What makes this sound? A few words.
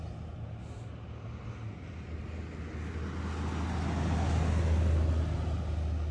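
bus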